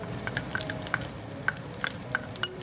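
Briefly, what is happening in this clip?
Brown rice and scrambled egg sizzling as they are stir-fried in a wok, with a wooden spatula scraping and tapping against the pan in quick, uneven strokes.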